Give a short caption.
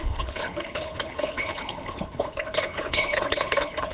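Stainless wire whisk beating oil into vinegar in a glass bowl.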